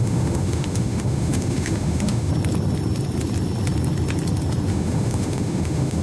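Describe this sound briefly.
Wood fire crackling in a fireplace.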